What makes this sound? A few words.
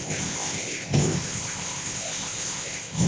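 room tone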